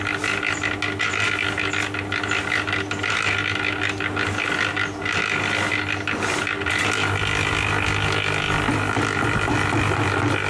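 Electric drum concrete mixer running, a steady motor-and-gear hum under the rattle of the concrete mix tumbling in the drum. From about seven seconds in the sound grows heavier and more clattering as a bucket of material is tipped into the turning drum.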